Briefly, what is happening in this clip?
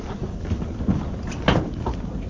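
Footsteps on a wooden dock.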